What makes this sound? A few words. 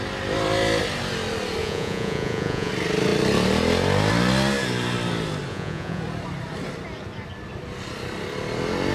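motorcycle engine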